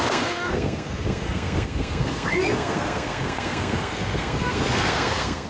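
Sea surf washing in over a sandy beach, its rush swelling as waves break near the start and again about four and a half seconds in, with wind on the microphone.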